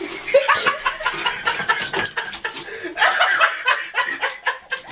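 A person laughing in quick, choppy bursts.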